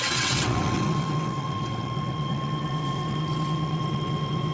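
Chevy S10's 2.8-litre V6 starting: a brief burst of cranking as it catches, then settling into a steady idle. A thin steady high tone sounds over it and cuts off at the very end.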